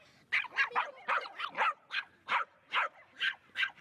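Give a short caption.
Chihuahua yapping non-stop at a bull terrier.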